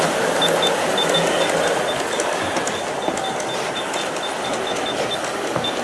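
G-scale model train running: the steady whir of the locomotive motors and wheels rolling on the track as the long train passes. A rapid string of short high-pitched pips runs over it.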